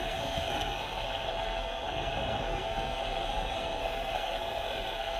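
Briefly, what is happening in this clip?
Steady ship engine noise heard underwater.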